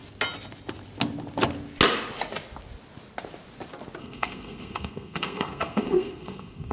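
One sharp, ringing metal clank about one and a half seconds in, among smaller clinks and knocks of steel tools being handled at a workbench.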